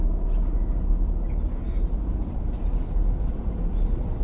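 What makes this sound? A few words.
train horn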